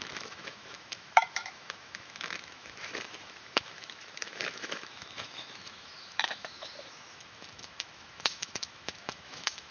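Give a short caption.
Wood campfire crackling and popping.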